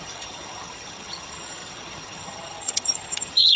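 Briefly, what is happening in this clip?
Small songbird singing.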